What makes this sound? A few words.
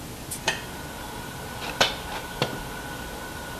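bead roller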